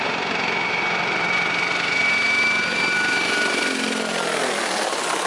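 Mi-24-family attack helicopter flying low and close: loud turbine whine over rotor noise, its pitch falling as it passes overhead about three and a half seconds in.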